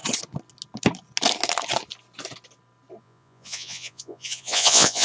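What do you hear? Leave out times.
Foil wrapper of a 2016 Panini Unparalleled football card pack torn open and crinkled, with the cards handled and slid against each other, in irregular bursts of crackling separated by short pauses.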